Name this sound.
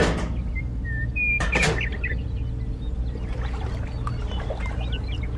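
model parts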